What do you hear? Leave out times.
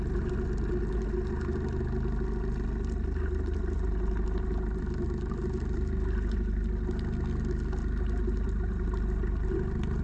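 Steady, muffled drone of a boat engine heard underwater, a low rumble with a few steady tones above it.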